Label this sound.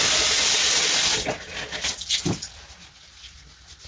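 water tap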